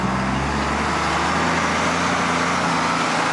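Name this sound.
dump truck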